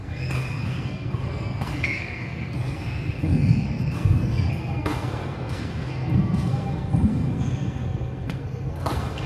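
Badminton play in a large sports hall: sharp racket hits on the shuttlecock at irregular intervals and short high-pitched squeaks of shoes on the wooden court floor, over the echoing hubbub of the hall.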